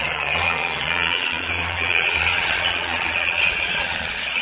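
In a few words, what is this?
tractor engine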